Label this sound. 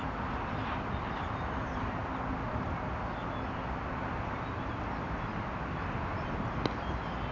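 ambience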